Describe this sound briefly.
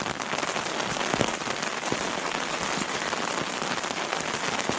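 Steady rain falling on a forest, an even hiss made up of many distinct drops hitting close by.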